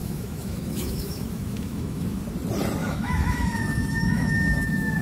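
A rooster crowing once: a single drawn-out call starting a little over halfway through, over a steady low rumble.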